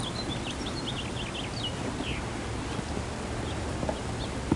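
Outdoor ambience: a steady low rumble, with faint high chirps of small birds through the first couple of seconds and a few soft knocks later on.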